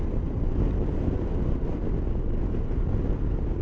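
Motorcycle cruising at road speed: a steady low rumble of engine, wind and road noise that holds even throughout.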